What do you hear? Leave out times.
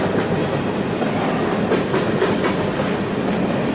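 Freight train cars rolling past: a steady rumble of steel wheels on the rails with the clickety-clack of wheels over rail joints, from covered hoppers and boxcars.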